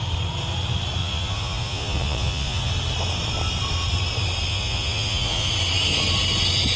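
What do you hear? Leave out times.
Small quadcopter drone flying overhead, its propellers giving a high whine whose pitch wavers up and down as it manoeuvres, over a steady low rumble.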